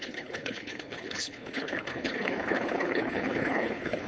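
Street traffic noise: a vehicle engine running with a rapid, dense clatter, starting abruptly.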